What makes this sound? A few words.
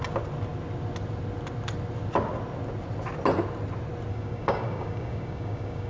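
transmission mount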